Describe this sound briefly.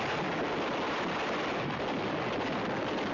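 Steady, loud rushing noise with no breaks and no distinct shots.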